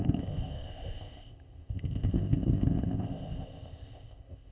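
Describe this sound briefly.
Scuba diver breathing underwater through a regulator.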